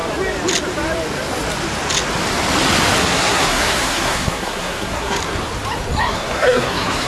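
Steady wind and surf noise on the sea, with indistinct distant voices shouting, most clearly around five and a half to six and a half seconds in.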